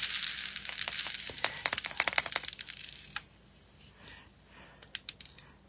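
Tiny beads clicking and rattling against a plastic tray as a glued card is pressed face down into them. A faint flurry of small clicks over the first three seconds, then a few scattered ticks.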